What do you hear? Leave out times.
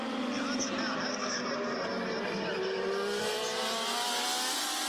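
A pack of Legends race cars running in close formation around a short oval, their small motorcycle-derived four-cylinder engines overlapping. The engine pitch falls and rises again and again as the cars lift through the turns and accelerate down the straights.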